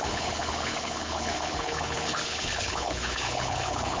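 Tap water running into a metal pot of jasmine rice in a sink while hands swirl and rub the grains to rinse off the starch and dust, with small splashes throughout.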